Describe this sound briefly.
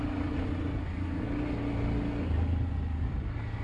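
Honda Transalp XL600V's V-twin engine running at a fairly steady low speed as the bike is ridden, with three sharp knocks along the way.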